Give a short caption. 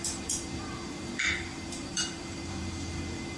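Knife clicking against a glass plate while an omelette is cut into slices: a few separate sharp clicks.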